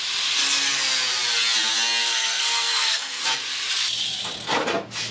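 Electric angle grinder with a cutoff wheel cutting through a plastic ATV fender, its motor pitch wavering with the load and rising in a whine as the wheel frees up. The grinding stops about three and a half seconds in, and a few knocks and scrapes of the plastic being handled follow near the end.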